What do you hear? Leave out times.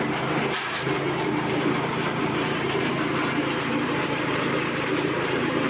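Grass chopper powered by a 5.5 hp engine, running steadily at speed with its chopping drum turning.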